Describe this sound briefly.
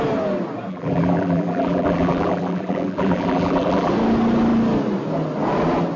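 Iveco Turbostar 190.48 V8 diesel with open exhaust pipes revving hard under full throttle while the tractor unit drifts with its wheels spinning. The revs rise and fall several times, over a dense rush of exhaust and tyre noise.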